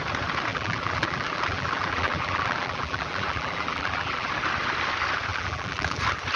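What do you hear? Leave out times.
Steady rush of wind and road noise from a motorcycle ridden at speed on a paved road.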